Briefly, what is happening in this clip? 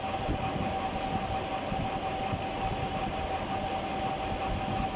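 Conventional milling machine face-milling a metal block at a slow feed rate. The spindle and face mill cutter run with a steady high tone over the continuous rough noise of the cut.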